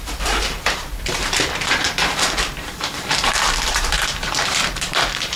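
A Milk-Bone dog biscuit being handled by hand: light crinkling and rustling with scattered small clicks, and one sharper snap about four and a half seconds in.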